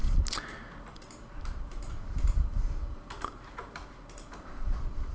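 Computer mouse clicking a few times, placing path nodes, with the clearest click near the start and a close pair past the middle, over a faint low hum.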